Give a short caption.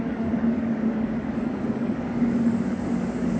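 Stadler Regio-Shuttle RS1 diesel railcar pulling into a station platform.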